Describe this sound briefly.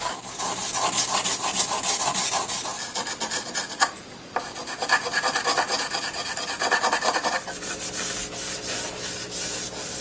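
A block of polishing charcoal rubbed back and forth over a wet, urushi-lacquered wooden tanto mount: steady gritty scraping in quick strokes, wet-sanding the cured lacquer coat smooth before the next layer.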